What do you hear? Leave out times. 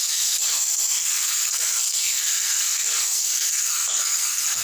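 Tomato and mustard oil sizzling steadily in a kadai as boiled potato wedges are tipped in and turned with a metal spatula, which clicks and scrapes against the pan now and then.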